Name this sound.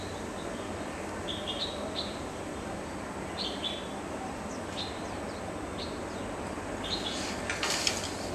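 bird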